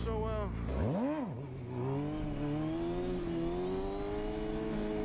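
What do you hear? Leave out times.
Kawasaki Ninja sportbike engine revving under stunt riding.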